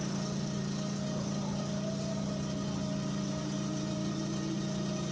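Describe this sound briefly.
Engine of a large passenger launch running steadily under way: a loud, even drone that holds the same pitch throughout.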